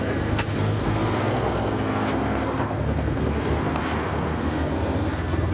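Helicopter flying past low, its rotor and turbine making a steady, loud drone.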